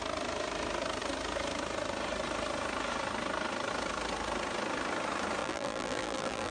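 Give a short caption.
Airbus H145 twin-turbine helicopter running loud and steady as it descends to land.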